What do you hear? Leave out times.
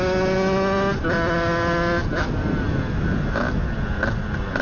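Two-stroke 50cc Sherco supermoto engine accelerating hard up through the gears.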